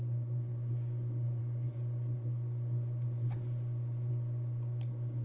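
A steady low hum with a couple of faint clicks about three and a half and five seconds in.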